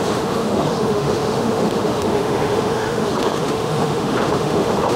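Honey bees buzzing in a steady hum over an open hive, with a few light clicks in the last couple of seconds.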